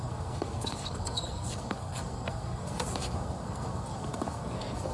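Tennis ball struck by rackets and bouncing on a hard court during a doubles rally: sharp pops about a second apart over a steady low rumble.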